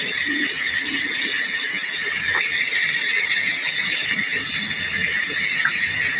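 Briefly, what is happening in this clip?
A whole chicken deep-frying in hot oil: a steady high sizzle with occasional faint crackles, getting slightly louder in the later part.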